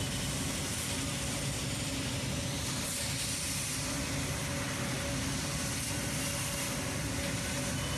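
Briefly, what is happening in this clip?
CNC laser cutter running as it cuts knife blanks from sheet metal: a steady machine hum over a low rumble.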